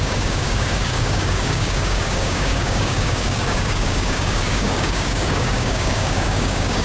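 Steady hiss like static, with a low hum underneath: the noise floor of a microphone recording a quiet screencast.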